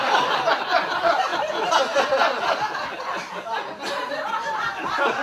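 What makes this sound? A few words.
audience laughter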